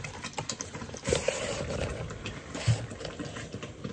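Thick apple pie filling simmering and bubbling softly in a pot, with scattered light clicks and one sharper knock about three seconds in.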